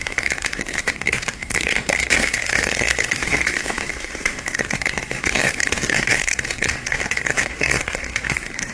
Saint-Georges-d'Hurtières, France - Old candle
Into the Saint-Georges d'Hurtières mine, there's a grave. It's the Emile Skarka memorial, a speleologist who went a lot in the Savoy underground mines with Robert Durand. We give an homage to this person and we light the very very old candle.
7 June 2017